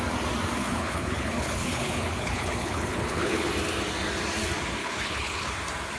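Jet aircraft engines rumbling steadily, slowly fading toward the end.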